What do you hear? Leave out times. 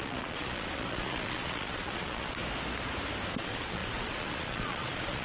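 Steady rain falling on a wet street, with a few short sharp taps of drops.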